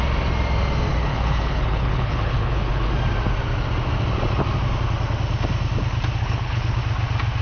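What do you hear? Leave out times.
Triumph Street Twin's parallel-twin engine and exhaust under way, heard from the rider's chest. The engine note holds steady.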